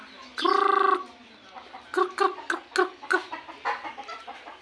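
Rooster clucking: one louder drawn-out note about half a second in, then a quick run of short clucks, with a few more scattered clucks near the end.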